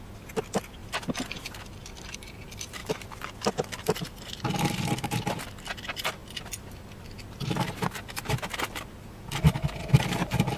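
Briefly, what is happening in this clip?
Intermittent clinks, taps and scrapes of small metal parts and hand tools being handled on a wooden tabletop while a spindle motor and its collet chuck are assembled and fitted to a small CNC router.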